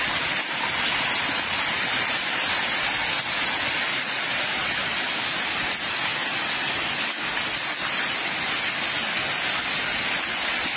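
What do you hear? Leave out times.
Heavy rain falling steadily, an even hiss with no let-up.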